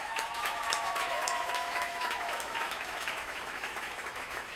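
Audience applauding, with a few held cheers over the clapping in the first half; the applause slowly fades.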